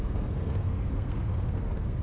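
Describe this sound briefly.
Wind buffeting the microphone of a bike-mounted GoPro during a fast mountain descent: a loud, steady low rumble.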